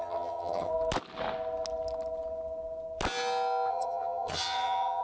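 Three pistol shots from a SIG Sauer P226, about a second in, three seconds in and near the end. Steel targets ring on at several pitches between the shots.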